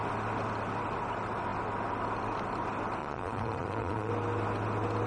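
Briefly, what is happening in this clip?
Skoda Octavia 1.8T four-cylinder turbo engine and exhaust heard from inside the cabin at motorway speed, dominated by a steady low drone over road and tyre noise. It is the cabin resonance that sets in from about 3000 rpm, which the owner suspects comes from the large rear muffler's casing vibrating.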